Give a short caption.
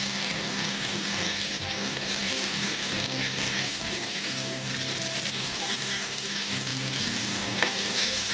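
Diced chicken and onion sizzling in a hot frying pan as ketchup is stirred through them with a wooden spatula, which scrapes and taps against the pan.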